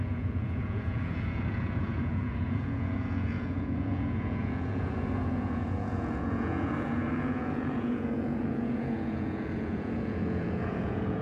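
Hobby stock race car engines running on a dirt oval, a loud steady drone.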